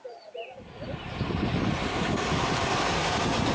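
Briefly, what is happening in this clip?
A bunch of road racing bicycles passing close by.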